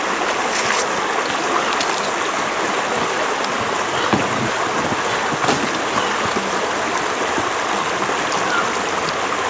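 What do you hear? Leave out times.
Shallow, rocky mountain creek running over stones and small riffles.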